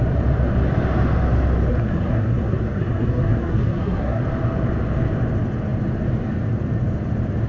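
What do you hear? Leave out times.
Steady low rumble of a vehicle's engine and tyres heard inside the cab while driving on a motorway.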